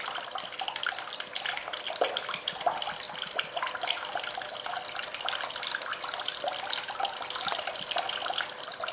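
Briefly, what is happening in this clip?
Small tabletop waterfall, its water lifted by a small pump, splashing steadily into its basin.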